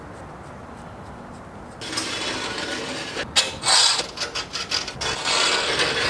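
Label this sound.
scribe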